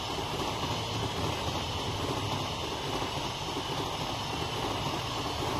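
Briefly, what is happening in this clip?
EP20 electric locomotive and its double-deck passenger coaches passing close by.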